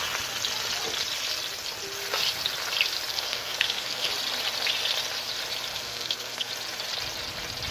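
Split dried fish (daing) frying in hot oil in a pan, with a steady sizzle and scattered small crackles.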